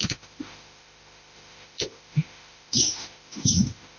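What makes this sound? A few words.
computer clicks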